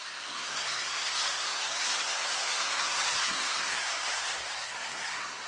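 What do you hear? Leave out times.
An SUV driving past close on a wet road.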